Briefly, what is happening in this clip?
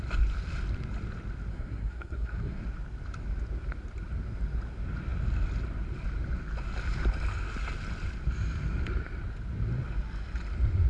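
Wind rumbling on the camera's microphone over the rough, breaking water of a tide race, with water splashing around the bow of a sea kayak as it is paddled.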